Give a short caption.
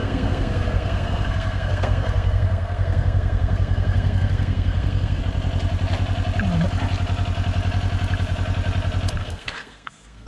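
Kawasaki Ninja 400's parallel-twin engine running under way.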